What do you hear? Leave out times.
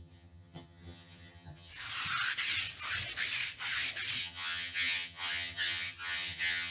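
Hands handling cardboard trading-card boxes.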